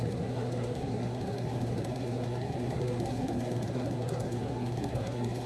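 Miller E2 furnace running: steady blower noise with a constant low hum underneath, unchanging throughout.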